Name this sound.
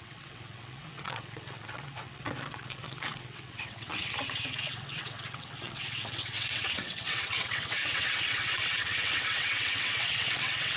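running water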